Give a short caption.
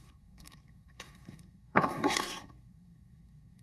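Handling noise as grey putty is worked on a wooden cutting board: a few short crinkly, scraping bursts.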